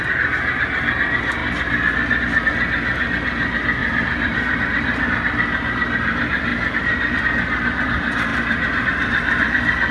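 HO-scale Bowser Alco C630 model locomotive running with its hopper train on layout track: a steady high whine over a low rolling rumble.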